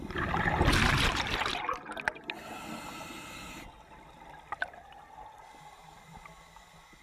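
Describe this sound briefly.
Scuba diver breathing through a regulator underwater.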